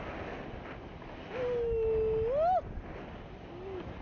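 Wind rushing over the camera microphone in tandem paraglider flight. About one and a half seconds in, a person gives one long held cry that rises in pitch at the end, then a short fainter one.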